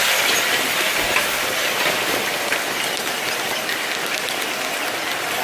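Steady hiss of outdoor background noise, with a few faint clicks.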